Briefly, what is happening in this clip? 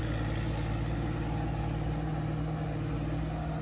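Engine of a 270 hp tracked rice combine harvester built by P. Charoen Phatthana, running steadily under load as it crawls and harvests through deep mud, with a thin high whine above the engine that wavers slightly in pitch.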